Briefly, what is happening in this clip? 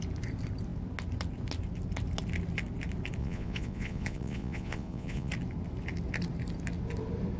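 Prairie dog gnawing on dry, uncooked instant ramen noodles.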